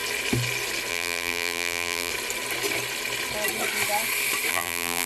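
Chunks of raw meat sizzling steadily in hot oil in a pressure cooker, with a spoon stirring and scraping against the metal pot toward the end, a few clicks of the spoon.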